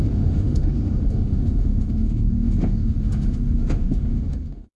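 Cab interior of a VW T25/T3 camper van with a TDI turbo-diesel conversion, cruising on the open road: a steady low engine drone mixed with road and tyre noise, with a few light clicks and rattles. It fades out just before the end.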